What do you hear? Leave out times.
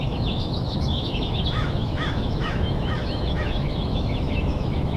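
Small songbirds chirping and singing in many quick, overlapping trills, over a steady low outdoor background rumble.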